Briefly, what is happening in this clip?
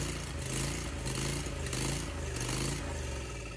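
Kawasaki FD731V liquid-cooled V-twin engine on a Ferris zero-turn mower running with a regular, uneven pulse.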